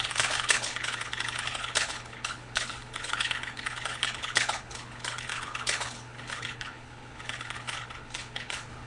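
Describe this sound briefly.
Typing on a computer keyboard: irregular flurries of keystrokes.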